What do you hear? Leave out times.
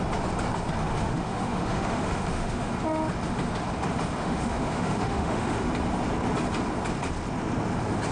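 A train running along the track, heard from inside a carriage: a steady rumble with irregular clicks from the wheels over rail joints.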